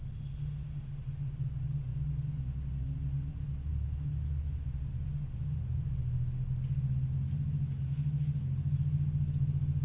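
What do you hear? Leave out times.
Diesel engine of a Stadler GTW diesel-electric train running steadily at idle, heard from the driving cab.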